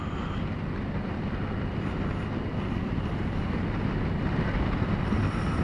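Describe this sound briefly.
Honda Gold Wing Tour DCT's flat-six engine running steadily at road speed, mixed with wind and road noise, slowly getting a little louder.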